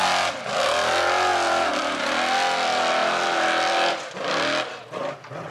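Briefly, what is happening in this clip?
Formula Offroad buggy's engine revving hard at full throttle as the car pulls away up a sandy slope.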